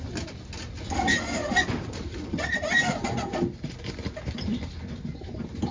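Domestic homing pigeons cooing in their loft, with a louder, busier stretch between about a half and three and a half seconds in.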